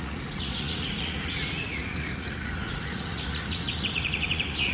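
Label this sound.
songbird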